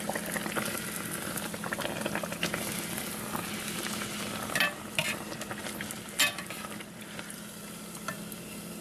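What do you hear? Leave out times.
Bake dough deep-frying in hot oil in a metal saucepan, a steady sizzle, with a few sharp clinks of a metal spoon against the pot as oil is spooned over the dough.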